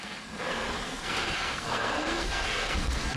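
A mountain biker breathing hard in a few long, noisy breaths while pedalling uphill in a low gear.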